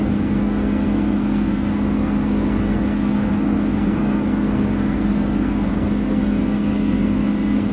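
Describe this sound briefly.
Sumitomo SP-110 crawler pile driver's diesel engine running steadily at working speed as the machine lowers its leader mast.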